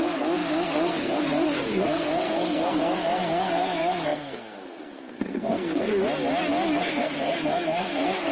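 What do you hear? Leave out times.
John Deere two-stroke chainsaw plunge-cutting a round hole in plywood, the engine revving with a wavering pitch as it works under load.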